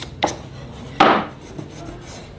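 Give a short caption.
Hand filing: repeated short scraping strokes of a file on a workpiece.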